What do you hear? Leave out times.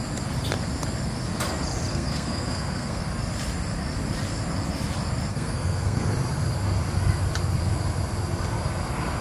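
Crickets and other night insects chirring steadily.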